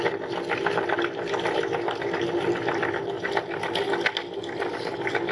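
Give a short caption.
Meat grinder crushing popcorn.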